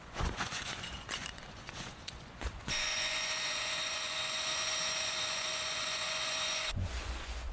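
Small handheld electric air pump running steadily for about four seconds, with an abrupt start and stop, while it inflates a sleeping pad through its valve. Before it, there are rustling and clicks as the pads are handled.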